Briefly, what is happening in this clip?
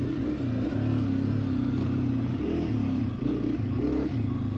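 Honda CRF250F dirt bike's single-cylinder four-stroke engine running under way, its pitch rising and falling with the throttle.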